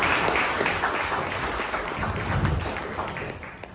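Applause, many hands clapping at once, dying away near the end.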